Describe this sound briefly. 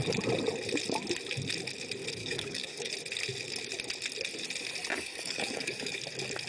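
Scuba diver breathing through a regulator underwater.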